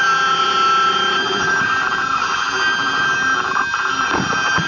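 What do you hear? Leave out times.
X-Carve CNC router cutting lettering into red oak with a 60-degree V-bit at a slow feed. The spindle runs with a steady high whine, and underneath it the axis stepper motors hum in tones that waver up and down as the machine moves along the toolpath.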